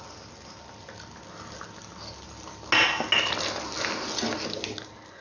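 Curry gravy bubbling faintly as it simmers in a pan. About three seconds in, a spoon knocks against the pan and stirs the garam masala into the gravy, then the sound stops suddenly near the end.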